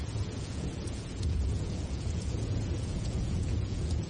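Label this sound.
thunderstorm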